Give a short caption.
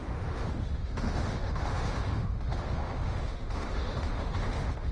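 Downhill mountain bike at speed: wind buffeting the rider's camera microphone as a loud, steady rumble, with tyres running over loose dirt and the bike clattering on bumps in frequent short knocks.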